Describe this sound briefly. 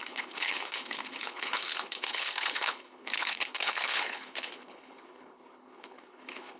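Plastic snack wrapper crinkling and tearing as it is opened and pulled off a packaged breaded hot dog on a stick.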